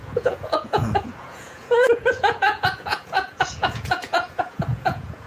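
A man laughing heartily in quick repeated bursts, with a short lull about a second in.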